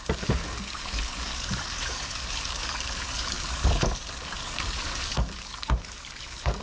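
Steady trickle of running water, broken by a handful of sharp, irregular knocks from a cleaver chopping fish on a cutting board.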